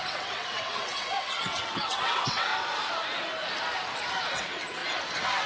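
Broadcast sound of a college basketball game: steady arena crowd noise, with a few knocks of the ball bouncing on the hardwood court.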